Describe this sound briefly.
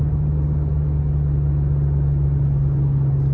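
Car road noise while driving.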